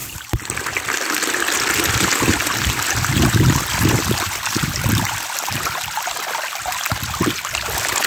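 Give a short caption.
Water running and pouring steadily.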